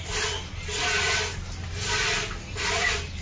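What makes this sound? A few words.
cow milking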